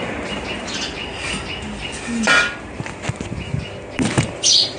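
House sparrows chirping in a few short, high cheeps, with a sharp click a little before the end.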